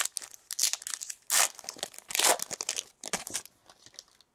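A shiny trading-card pack wrapper being torn open and crinkled by hand. It makes a run of irregular crackling rustles, loudest about a second and a half and two and a half seconds in, and dies away before the end.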